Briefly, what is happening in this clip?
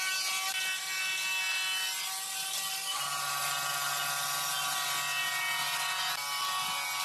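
Electric angle grinder with a sanding disc sanding the edge of a round wooden tabletop: a steady high motor whine over the hiss of abrasive on wood.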